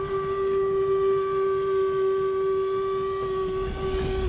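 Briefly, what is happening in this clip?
Steam whistle of York No. 17, a replica 4-4-0 American-type locomotive, blowing the grade-crossing signal of two long blasts, a short and a long.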